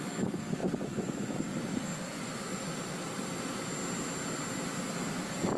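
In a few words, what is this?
fan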